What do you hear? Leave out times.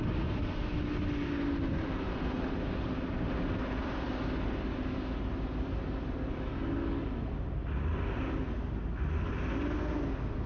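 Wind rumbling on the microphone.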